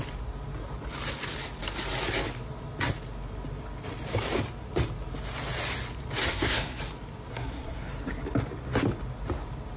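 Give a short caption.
Tissue paper rustling and a cardboard shoebox being handled, with scattered knocks and clicks, as a sneaker is laid back into the box and the box is closed.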